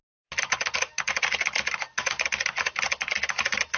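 A single click, then rapid computer-keyboard typing in three quick runs with short breaks, which stops abruptly.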